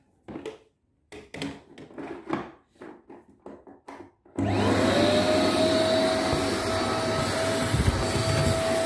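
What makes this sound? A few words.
vacuum cleaner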